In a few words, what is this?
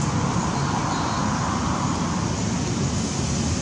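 traffic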